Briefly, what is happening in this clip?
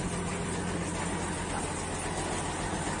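Shipyard slipway winch engine idling steadily, an even low hum.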